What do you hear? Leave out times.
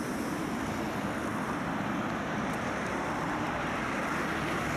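City road traffic noise: a steady wash of passing cars' engines and tyres.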